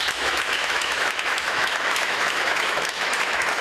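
Audience applauding, starting suddenly and going on steadily with dense clapping.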